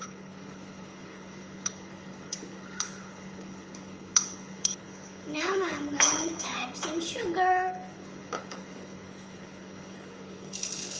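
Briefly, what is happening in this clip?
A metal spoon clinking against a plate and a plastic blender jar as chopped mango is spooned into the jar.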